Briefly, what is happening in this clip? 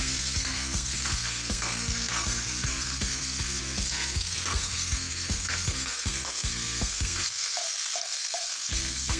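Sliced onion, garlic and tomato sizzling in hot oil in a wok while a spatula stirs them. Later, raw chicken pieces are in the pan and the sizzle grows louder.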